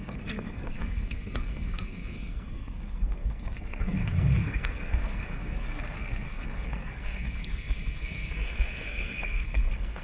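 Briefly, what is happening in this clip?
Underwater noise picked up by a camera: a steady low rumble and hiss of moving water, with a few brief louder swishes.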